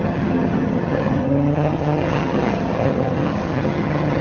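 Toyota GR Supra (A90) running on its stock exhaust with an aftermarket Armytrix downpipe, heard from inside the cabin through open windows while driving. The engine note rises for about a second, drops a little over one and a half seconds in, then holds steady, over road and wind noise.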